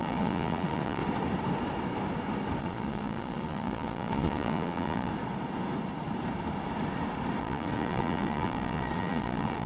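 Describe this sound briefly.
Suzuki SV650 V-twin engine running as the motorcycle rides along, mixed with steady wind and road rush.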